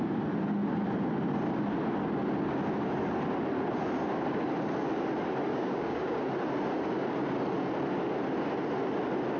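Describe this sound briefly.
New York City subway train running through the station, a loud steady rumble and rattle of steel wheels on rail.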